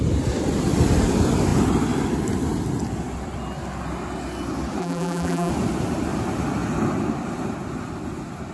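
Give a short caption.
Big Lake Superior waves surging on a cobble beach.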